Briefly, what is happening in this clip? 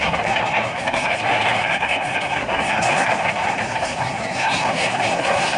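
Shantui SD22 crawler bulldozer's diesel engine running steadily as the machine moves on its steel tracks.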